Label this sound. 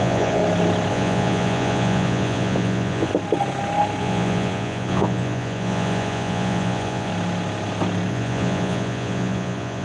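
mini excavator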